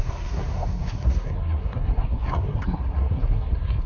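Underwater stream ambience: a steady low rumble of moving water with faint scattered clicks.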